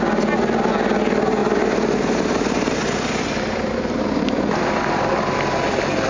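Escort motorcycles' engines running in a steady drone as they ride slowly along the course.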